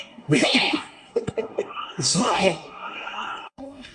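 Domestic cat meowing in long, drawn-out, wavering calls: one about half a second in and a second about two seconds in, with a few short sounds between. The sound cuts off suddenly near the end.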